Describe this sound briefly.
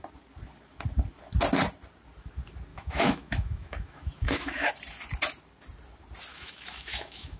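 A cardboard shipping parcel being opened by hand: packing tape poked and torn with a pen, and cardboard scraping and rustling in irregular sharp strokes.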